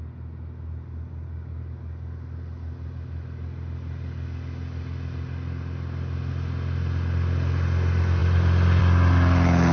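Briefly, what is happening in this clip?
Single-engine high-wing taildragger's piston engine and propeller at takeoff power, growing steadily louder.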